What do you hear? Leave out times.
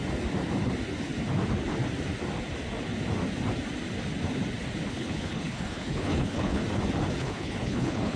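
Steady, loud low rumble of wind buffeting the microphone and surf on the shore, rising and falling unevenly. No bird calls stand out.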